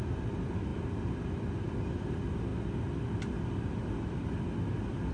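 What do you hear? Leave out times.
Steady cabin noise of a Boeing 737-800 in flight, heard from a window seat beside the wing: rushing airflow and the hum of its CFM56-7B turbofan engines, with a faint steady tone running through it.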